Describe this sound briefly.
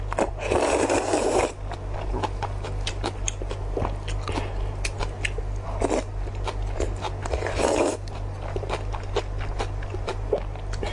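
Close-miked eating sounds of a person slurping glass noodles and chewing. Several slurps.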